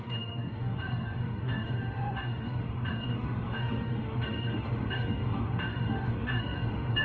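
Diesel locomotive rumbling as it pulls slowly into the station, with a high ringing tone repeating about every two-thirds of a second.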